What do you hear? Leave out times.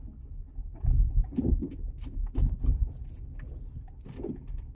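Suzuki Carry pickup jolting down a rough dirt track, heard from inside the cab: a low rumble with irregular knocks and rattles of the body and suspension over the bumps, several of them loud.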